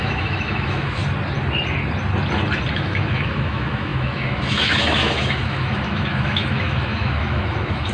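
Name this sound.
pouring water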